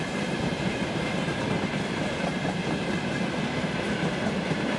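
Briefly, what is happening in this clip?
Freight train of railway tank cars rolling past close by: steady rumble of steel wheels on the rails with a clickety-clack as the wheelsets cross rail joints.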